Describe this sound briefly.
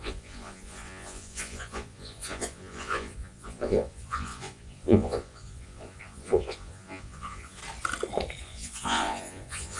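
A person chewing pizza up close, with many small wet mouth clicks and smacks and a few louder bites.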